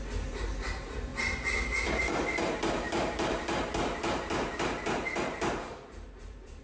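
Pneumatic power hammer striking a red-hot steel bar held in tongs: a fast, even run of heavy blows, about four or five a second, over the machine's steady low hum. The blows stop about five and a half seconds in.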